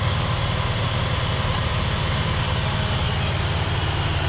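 Bread truck's 350 V8 with a four-barrel carburetor idling steadily while it warms up, heard up close with the engine cover off inside the cab.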